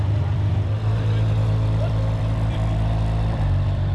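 Ferrari 599 GTO's V12 engine idling just after start-up, a steady deep note that changes a little about two-thirds of the way in.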